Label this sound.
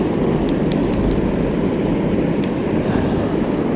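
surf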